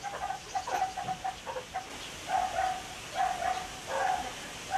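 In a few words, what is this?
dog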